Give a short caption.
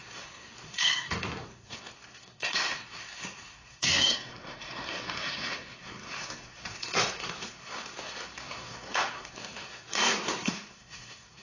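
Plastic packaging crinkling and rustling as new drum brake shoes are unwrapped, with irregular sharp clinks of the metal shoes and hardware, a few of them ringing briefly.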